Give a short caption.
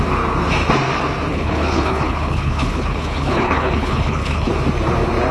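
Indistinct voices of people talking, over a steady low hum.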